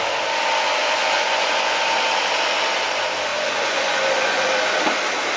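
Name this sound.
power tools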